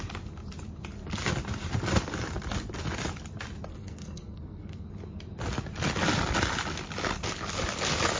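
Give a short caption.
Black plastic bag crinkling and rustling in irregular bursts as a new laser-printer toner cartridge is lifted from its box and unwrapped.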